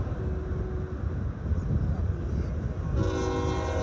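A low rumble, then about three seconds in a diesel freight locomotive's air horn starts sounding, a loud chord of several steady tones held on.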